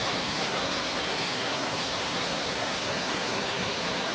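Fast, shallow river water rushing over and around boulders in rapids: a steady, loud, even rush.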